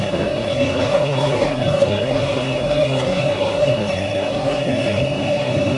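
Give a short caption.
Steady electrical hum with a steady higher tone above it, and a few faint clicks.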